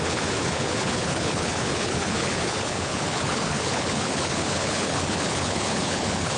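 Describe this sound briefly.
Mountain stream water flowing loudly and steadily, an even hiss with a few brief dips in level.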